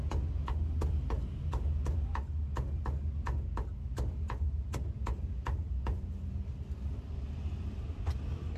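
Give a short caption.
Heavy cleaver chopping through a bone-in roast duck onto a thick wooden chopping block: quick runs of sharp strikes.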